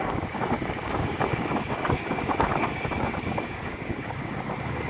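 Wind buffeting the microphone of a phone strapped to a motorcyclist's chest, with no external mic, over the motorcycle's running and road noise. A rough, fluttering rush with no speech.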